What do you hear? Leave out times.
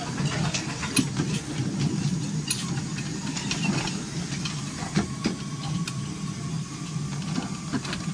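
A 7¼-inch gauge Tinkerbell-class miniature steam locomotive running with its train: a steady low rumble of wheels on track, with frequent sharp clicks and knocks.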